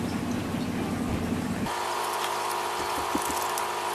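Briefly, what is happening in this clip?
Soft rustling of cotton fabric being smoothed and pinned by hand, with a few faint clicks of straight pins.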